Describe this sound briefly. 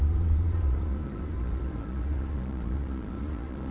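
A Class 158 diesel multiple unit coupled to a Class 143 Pacer rumbling into the platform and running past close by.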